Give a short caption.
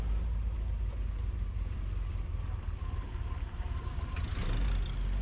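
Flat-fender Jeep running along a dirt trail: steady engine and driving rumble.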